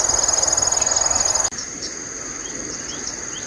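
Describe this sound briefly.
An insect's steady high-pitched trill.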